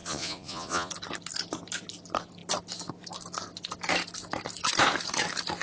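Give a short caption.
Shiba Inu chewing a chicken foot, its teeth crunching through the bones in quick, irregular crunches and bites.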